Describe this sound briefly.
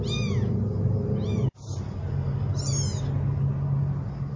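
Young tabby kitten mewing over and over.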